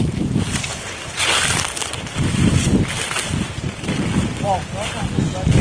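Hunters' footsteps swishing through dry field grass, with a brief rush of noise about a second in and short drawn-out calls to the bird dog near the end. No gunshot.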